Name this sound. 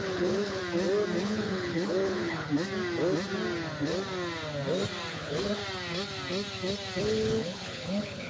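motorcycle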